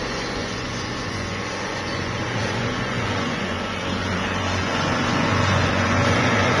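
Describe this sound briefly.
Diesel engine of a Hino light truck running under light throttle as it crawls along a dirt road toward the listener, a steady hum that grows louder as it comes closer.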